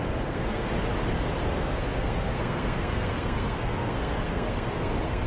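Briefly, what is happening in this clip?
Steady low rumble and rush of a large ro-ro ferry manoeuvring at the quay, its engines running and its propeller wash churning the harbour water.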